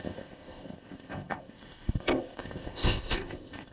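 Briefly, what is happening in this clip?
Handling noises on a plastic fishing kayak: scattered knocks, bumps and rustles as a small bass is laid on a plastic measuring board.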